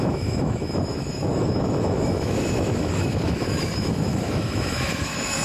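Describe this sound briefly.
700-size radio-controlled helicopter with an Airwolf scale body flying low, its rotor blades and power unit running steadily, with a faint high whine over the rotor noise. Strong wind buffets the microphone.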